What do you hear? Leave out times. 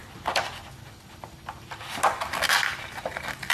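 A clear plastic face-shield lens being handled and flexed while an elastic strap is pulled through its holes: scattered short crinkles and rustles.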